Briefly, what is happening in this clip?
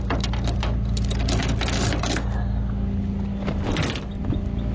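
Steel tow chain and hook clinking and rattling as they are hooked to a burned-out car's frame, over the steady hum of the rollback tow truck's running engine.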